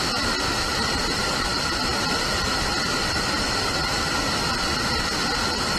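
Steady, even hiss of a flood-swollen creek's rapids rushing.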